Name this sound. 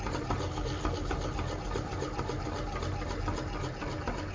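meat grinder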